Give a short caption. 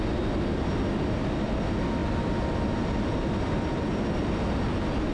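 Steady engine drone and rushing air inside a military transport aircraft's cargo hold with the rear ramp open in flight, with a faint steady whine that comes and goes.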